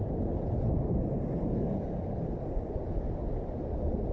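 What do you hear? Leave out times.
Steady wind rumble on the microphone mixed with the wash of sea swell against a rock cliff.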